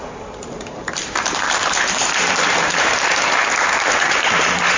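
Audience applause breaking out suddenly about half a second in and continuing steadily.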